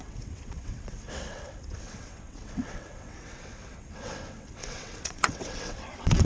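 Close-up breathing and sniffing of a climber wearing the camera, with clothing rustle and scuffs as he clambers over a roof parapet. A few sharp knocks and scrapes come near the end, followed by a loud low rumble on the microphone.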